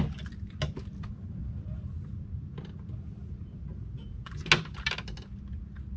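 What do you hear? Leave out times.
Fishing gear being handled on a small boat's deck: a few sharp clicks and knocks.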